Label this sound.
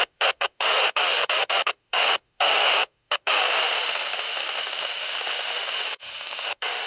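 TV static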